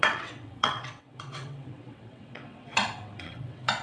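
Metal fork scraping mashed boiled potato out of a small ceramic bowl into a glass mixing bowl, with several sharp clinks of metal on china and glass and softer scraping between them, over a low steady hum.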